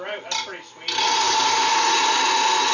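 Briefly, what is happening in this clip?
Bench grinder running with a steady motor hum.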